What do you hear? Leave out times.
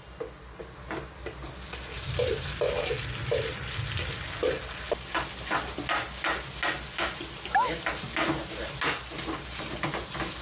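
Rice stir-frying in oil in a frying pan, sizzling, while a metal spoon scrapes and knocks against the pan.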